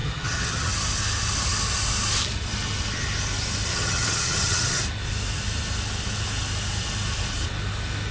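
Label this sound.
bird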